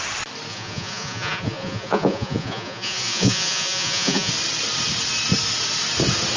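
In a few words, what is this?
drill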